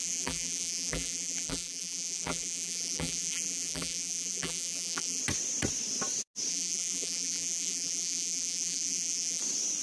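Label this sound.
machete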